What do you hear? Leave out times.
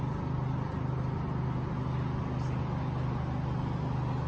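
Steady running of a 1957 GMC transit bus's two-stroke diesel engine, heard from inside the bus while it cruises on a highway.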